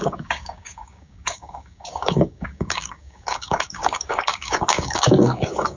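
A small dog eating from a bowl close to the microphone: wet chewing and crunching in irregular bursts, busiest about two seconds in and again around four and a half seconds in.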